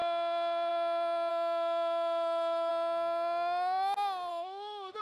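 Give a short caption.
A Portuguese-speaking sports commentator's drawn-out goal cry.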